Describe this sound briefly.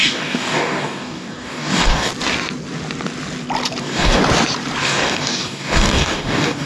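Water lapping and sloshing against a float tube, with close-up knocks, thumps and rustles from handling the fly rod, line and clothing.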